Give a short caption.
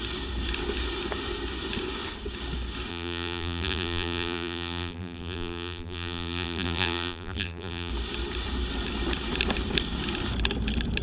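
Steady low rumble of wind on the microphone with many short knocks and rattles from a camera jolting along a rough dirt and grass track.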